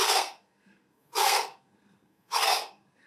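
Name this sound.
breathing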